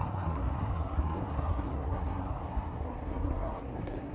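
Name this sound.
urban ambience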